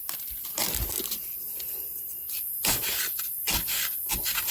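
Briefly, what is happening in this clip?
Machete cutting at the base of a young bamboo shoot among dry leaf litter: irregular crunches and tearing sounds, over a steady high hiss.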